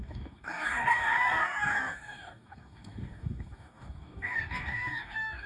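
Gamefowl rooster crowing twice: a long, loud crow about half a second in, and a second, quieter crow near the end.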